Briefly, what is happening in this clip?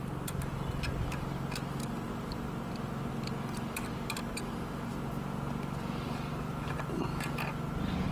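Scattered sharp metal clicks and taps of pliers and brass fittings being worked onto a vacuum pump's port, over a steady low hum.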